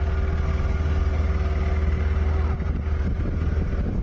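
Motorboat engine running steadily under way, a constant low drone with a steady tone above it, over a rush of wind and water.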